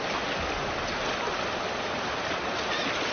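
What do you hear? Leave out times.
Rushing white water of river rapids, a steady loud churning without break.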